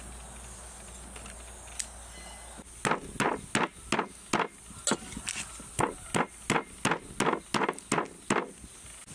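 A quick, even run of sharp chopping knocks on a thick wooden chopping board, about fifteen strikes at roughly three a second, starting about three seconds in and stopping shortly before the end.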